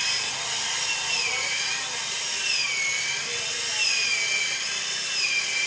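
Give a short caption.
Chainsaw running and cutting wood, its engine note repeatedly dipping and rising as it bites and frees.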